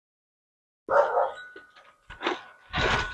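A man chewing a mouthful of smash burger with crispy edges, heard as three short, soft bursts about a second apart after a moment of silence.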